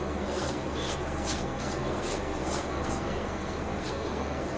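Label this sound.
batter spreading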